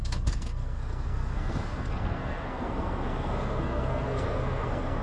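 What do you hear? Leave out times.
Semi-truck diesel engine idling steadily.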